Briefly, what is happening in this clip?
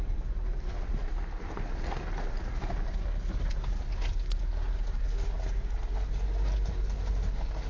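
Car driving slowly on a rough gravel mountain track, heard from inside the cabin: a steady low rumble of engine and tyres, with scattered clicks and knocks from the loose stony surface.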